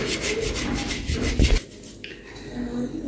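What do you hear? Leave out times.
Boiled potato being grated on a small metal hand grater into a bowl: soft, uneven rasping strokes.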